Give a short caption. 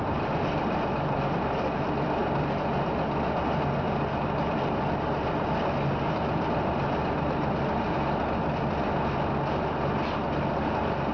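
Scania K93CRB single-deck bus on the move, heard from inside the passenger saloon.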